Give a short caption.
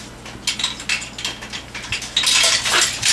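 Macaw's beak clicking and snapping on a hard acrylic bead toy as it chews it.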